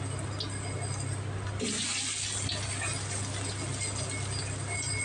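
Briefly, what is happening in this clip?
Battered cauliflower florets deep-frying in hot oil in a steel wok: a steady sizzle that swells louder now and then, with a few sharp pops of spitting oil. A low steady hum runs underneath.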